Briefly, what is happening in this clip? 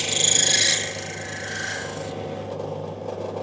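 Small lathe running with a steady hum while a hand-held scraper blade shaves the spinning workpiece, curling off shavings.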